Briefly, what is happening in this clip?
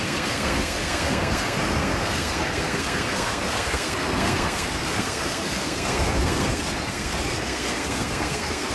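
Steady rush of white water as a full, brown river pours over wide rock steps of a waterfall and churns in the pool below, with wind rumbling on the microphone.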